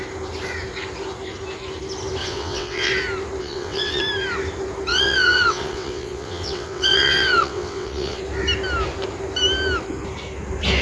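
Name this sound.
kitten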